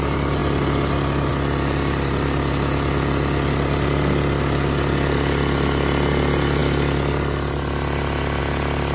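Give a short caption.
Briggs & Stratton 127cc, 3 hp single-cylinder engine running steadily after being submerged in a pond and flushed of water.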